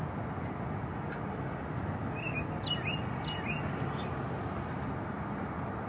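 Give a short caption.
Osprey calling.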